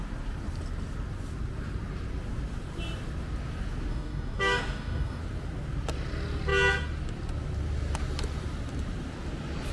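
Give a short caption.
Steady street traffic rumble.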